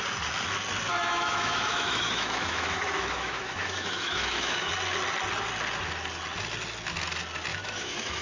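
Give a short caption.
Battery-powered Plarail toy train running along plastic track, its small motor and gears whirring steadily and wheels rattling on the rails.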